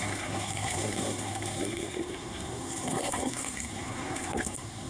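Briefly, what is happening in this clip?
Diesel fuel trickling in a thin stream from a jug spout into a new spin-on fuel filter, pre-filling it before it is fitted; faint.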